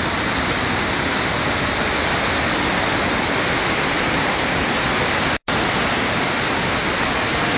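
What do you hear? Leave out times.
Swollen river in flood rushing past.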